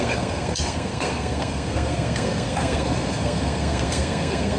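A spoon clinks against a metal bowl a few times while someone eats, the sharpest clink about a second in, over a steady low rumble of room noise.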